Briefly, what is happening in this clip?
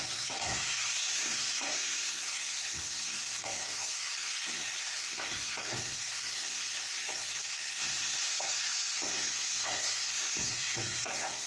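Diced vegetables sizzling in oil in a nonstick kadai while a wooden spatula stirs them, with frequent irregular knocks and scrapes of the spatula against the pan over a steady frying hiss.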